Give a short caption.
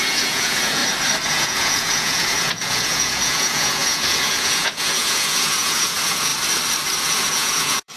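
Large sawmill band saw running and ripping a fresh log into planks, a steady high, noisy sound.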